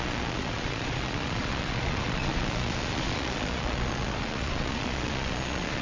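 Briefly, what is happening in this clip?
Steady outdoor background noise: a low rumble.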